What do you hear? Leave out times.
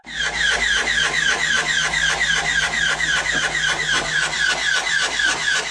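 A flock of domestic white turkeys gobbling, mixed with a woman calling at them through a large plastic bottle.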